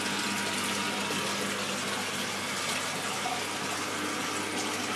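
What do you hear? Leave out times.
Reef aquarium water circulating: a steady rush and trickle of water through the tanks' pumps and overflows, over a low, even pump hum.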